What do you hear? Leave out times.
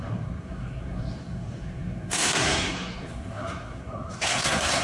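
A slingshot shot with flat rubber bands.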